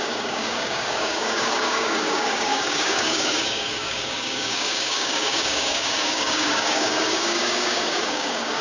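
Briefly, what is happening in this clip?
Z-scale model train running on the layout's track: a steady hiss of wheels and small motor, with a faint whine that rises and falls as it goes round the loops.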